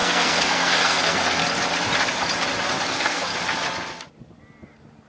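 Fendt 820 Vario tractor's six-cylinder diesel engine running hard under the load of a six-furrow plough, a loud steady drone. About four seconds in it cuts off abruptly, leaving a faint distant background with a few small ticks.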